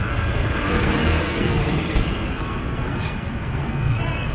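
Street traffic ambience: a steady rumble of engines and road noise, with a short hiss about three seconds in.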